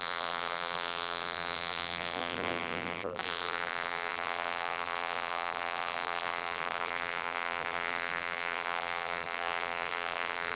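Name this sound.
angle grinder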